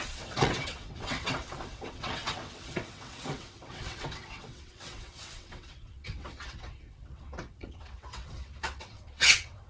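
Scattered small knocks, clicks and rustles of someone moving about and handling things, over a low steady room hum, with one sharper, louder rustling burst about nine seconds in.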